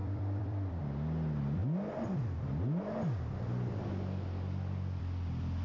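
Yamaha GP1800R SVHO jet ski's supercharged engine running under way. It eases off about a second in, is blipped twice in quick succession so the revs rise and fall, then settles back to a steady pull. Its intercooler piping has partly popped off, so it is down on revs and not sounding right.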